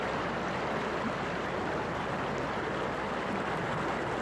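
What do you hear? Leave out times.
Shallow river rushing steadily over rocks and riffles, an even, unbroken water noise.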